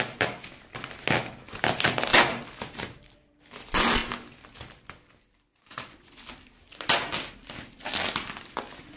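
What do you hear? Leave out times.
Plastic bubble wrap being unwrapped from a packed parcel, crinkling and rustling in irregular handling bursts with short pauses.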